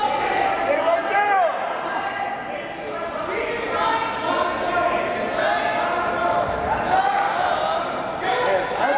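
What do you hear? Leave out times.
Spectators in a gym shouting and talking over a wrestling bout.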